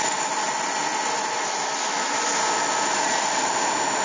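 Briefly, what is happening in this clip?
CNC key-cutting machine running, its high-speed milling spindles whining steadily as they cut key blanks.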